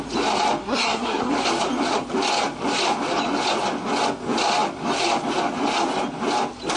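Starter cranking the 1967 Cadillac's 429 V8 slowly, with about two strokes a second, without the engine catching; the cranking stops near the end. It is turning over too slowly to start, on a weak battery.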